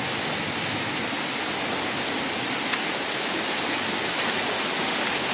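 Steady rushing of a nearby stream, an even hiss of flowing water, with one faint click about two and a half seconds in.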